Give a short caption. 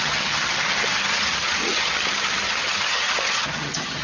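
Rain falling steadily, an even hiss.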